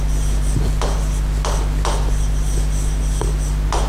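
A pen writing on the screen of an interactive display board, with several sharp taps as the pen strokes land, over a steady low electrical hum.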